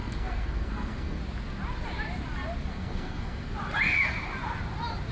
Fuxing Park, Beitou District, Taipei City - play
Beitou District, Taipei City, Taiwan, 5 October 2012, 16:37